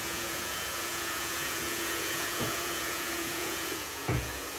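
Electric hair dryer blowing steadily, a loud even rush of air with a faint hum from its motor. A single thump about four seconds in.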